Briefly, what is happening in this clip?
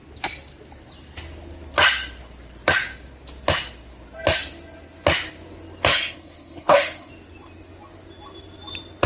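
Wood being chopped.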